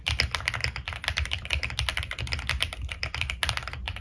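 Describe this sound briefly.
Continuous fast typing on a plateless MK870 TKL mechanical keyboard with stock Gateron Baby Raccoon linear switches, tape and coin-weight mods and PBT Cherry-profile keycaps.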